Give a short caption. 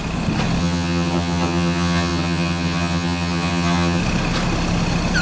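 Automated side-loader garbage truck's diesel engine running, its revs rising and falling as the hydraulic arm works a cart.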